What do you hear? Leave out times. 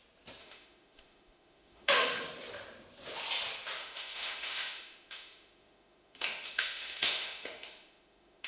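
A Labrador retriever's claws clicking and scrabbling on a hard floor as it runs and turns, in repeated bursts of quick taps with short pauses between.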